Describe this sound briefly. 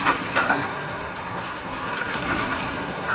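Fowell steam traction engine moving slowly under its own steam.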